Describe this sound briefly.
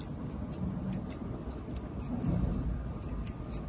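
Grooming scissors snipping through a Bichon Frise's fur around the head: many short snips at an uneven pace, some in quick pairs.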